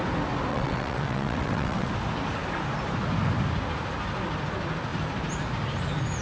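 Steady low outdoor rumble with no distinct machine tone, and faint high bird chirps about six seconds in.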